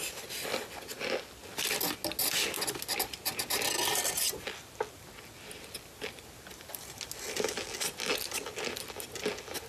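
Dry cornstarch chunks crunching as they are bitten and chewed, with crinkles from the aluminium foil they are picked from: a dense run of crackles about two to four seconds in, then scattered ones.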